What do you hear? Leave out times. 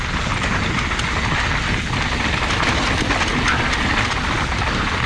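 Wind buffeting the microphone over the rumble of a mountain bike descending rough singletrack at speed, with many small knocks and rattles from the tyres and bike over rocks and roots.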